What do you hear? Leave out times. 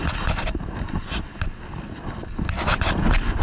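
Skis scraping over packed snow during a descent, with wind buffeting the microphone.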